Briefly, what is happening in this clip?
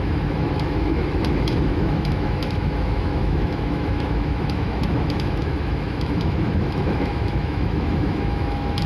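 Interior running noise of a JR 205-0 series electric multiple unit under way: a steady rumble of wheels on rail with a faint steady motor hum, and now and then sharp clicks as the wheels pass rail joints.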